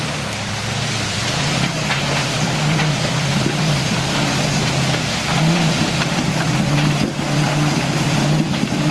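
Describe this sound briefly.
Land Rover Defender 4x4 engine running under load at low revs, rising and falling as the vehicle crawls up over rocks. Scattered sharp cracks and knocks of stones under the tyres.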